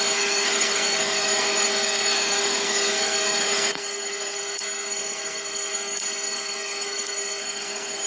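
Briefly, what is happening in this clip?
Steady electrical hum with several fixed high whining tones on the tanker's cabin and intercom audio.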